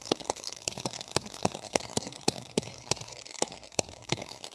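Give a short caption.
A 156-shot consumer fireworks cake firing.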